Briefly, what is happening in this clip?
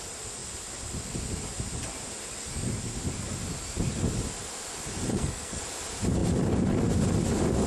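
Rainforest insects buzzing steadily at a high pitch.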